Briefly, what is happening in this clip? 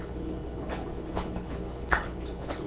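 Crab legs being eaten.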